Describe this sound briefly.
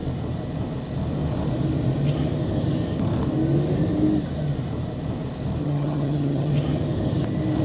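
Tram running, heard from inside the passenger car: a steady low rumble of wheels on rails with a motor hum that shifts in pitch now and then.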